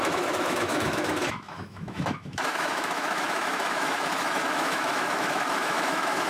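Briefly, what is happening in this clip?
Reciprocating saw cutting through a thin sheet-metal water heater shroud, with a buzzing, rattling run.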